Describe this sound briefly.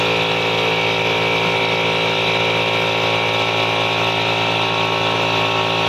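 Milwaukee M12 cordless compact inflator running with a steady hum as it pumps up a car tyre.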